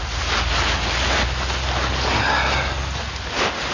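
Wind buffeting the microphone, mixed with the rustle of the tent's nylon floor and walls as a man settles down onto it.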